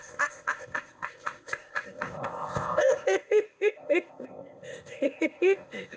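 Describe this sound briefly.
A person laughing, first in quick breathy snickers.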